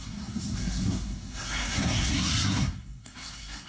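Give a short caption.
Large-scale RC off-road truck built on Losi 5ive parts driving hard on dirt. Its motor whines up in pitch again and again as it accelerates.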